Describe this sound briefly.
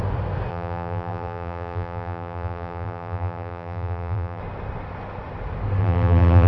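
Rába-Steiger 250 articulated tractor's six-cylinder diesel engine working under load while pulling a subsoiler.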